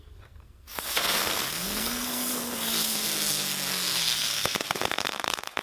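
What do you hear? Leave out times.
A 'raja kera' firecracker spraying sparks on asphalt.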